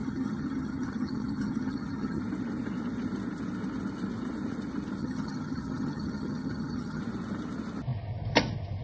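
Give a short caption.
Krups cool-touch stainless steel electric kettle heating water toward the boil, a steady hiss and rumble.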